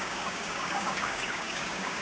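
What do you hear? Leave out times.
Heavy rain falling steadily on garden trees, shrubs and roofs: an even hiss of rain with many individual drops ticking through it.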